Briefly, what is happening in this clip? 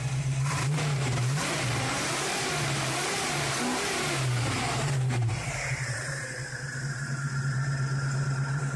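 1979 Pontiac Firebird engine, running on a newly fitted MSD Street Fire distributor.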